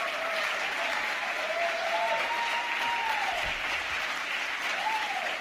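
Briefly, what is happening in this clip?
Audience applauding, with a few voices calling out over the clapping.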